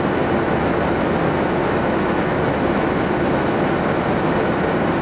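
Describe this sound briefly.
Airliner cabin noise in flight: a steady, even rush of engine and airflow noise with a low hum, unchanging throughout.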